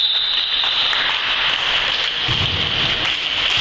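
Applause and clapping in a sports hall at the end of a basketball game, a dense steady patter throughout.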